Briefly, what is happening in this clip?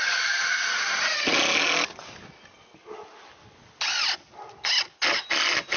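Cordless 20-volt drill driving 1 5/8-inch exterior deck screws through OSB sheathing into wood strapping.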